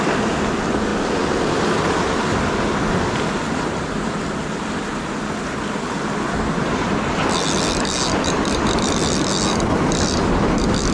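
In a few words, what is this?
ocean waves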